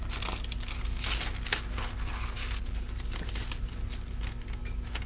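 Rustling and scattered small clicks of things being handled close to the microphone, over a steady low hum.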